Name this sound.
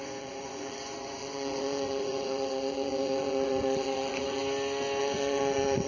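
RC plane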